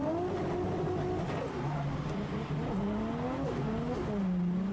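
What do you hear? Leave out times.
Nissan Skyline R33's turbocharged RB25DET straight-six, heard from inside the cabin, revving up and down in quick swings under throttle during a drift run.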